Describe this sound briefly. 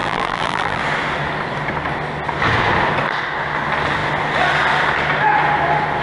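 Ice hockey game in an indoor rink: a continuous wash of skates on the ice and play noise, with a few short knocks and a steady low hum underneath.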